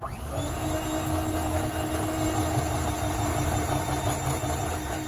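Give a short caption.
Electric hand mixer running with its beaters in a glass bowl, beating an egg into creamed margarine and sugar.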